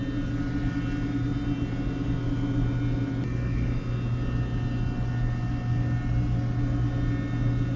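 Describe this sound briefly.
A steady low hum of indoor room tone, with faint steady tones above it and no sudden sounds.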